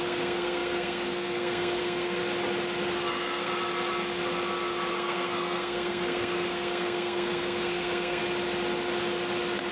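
Band saw running with a steady hum, its blade cutting lengthwise into the end of a thick wooden workbench leg to saw a tenon cheek.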